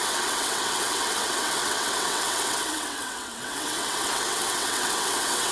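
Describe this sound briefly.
Vacuum cleaner running steadily, sucking concrete drilling dust out of a freshly drilled anchor hole through its hose nozzle.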